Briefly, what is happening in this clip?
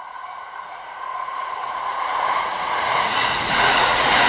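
Japanese level-crossing warning bell ringing in steady repeated dings while a JR Kawagoe Line electric commuter train approaches, passes close by with its wheels clattering over the rail joints, and fades away.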